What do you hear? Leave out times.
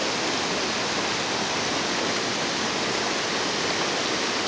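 Fast-flowing river rapids running over boulders and small drops: a steady, even rush of whitewater.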